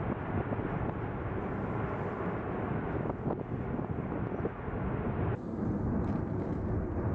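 Steady, loud rushing noise of the Cumbre Vieja eruption on La Palma, its vents fountaining lava and jetting gas and ash. About two-thirds of the way in, the sound turns duller, losing its higher part.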